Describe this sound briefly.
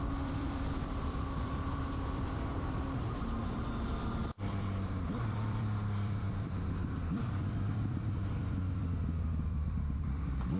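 Yamaha FZ-09's 847 cc inline-three engine through a full Akrapovič exhaust, heard from the rider's seat. It runs steadily at cruising speed.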